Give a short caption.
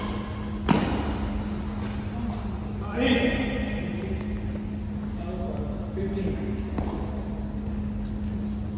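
Badminton rally: a string of sharp racket hits on the shuttlecock at irregular intervals, each echoing in the large sports hall, with players' voices between them.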